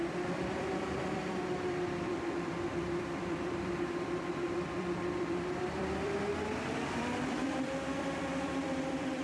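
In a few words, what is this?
forage harvester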